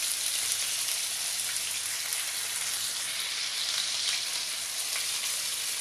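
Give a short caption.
Chicken pieces sizzling in hot oil in a carbon-steel wok as they brown, stirred now and then with a wooden spoon that scrapes and knocks lightly against the pan.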